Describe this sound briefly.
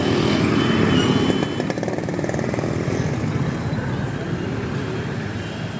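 Road traffic passing: cars, motorbikes and a truck going by.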